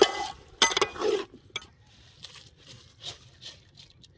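Metal spoon scraping and clanking against a large aluminium cooking pot while stirring chopped vegetables: three loud strokes in the first second and a half, then lighter scattered clinks and patters that fade out a little over four seconds in.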